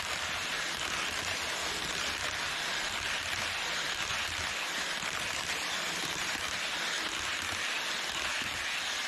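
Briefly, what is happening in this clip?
HO scale model of an E5 series Shinkansen running past close by on KATO Unitrack: a steady rattling rumble of metal wheels on the rails, dense with small clicks at the rail joints.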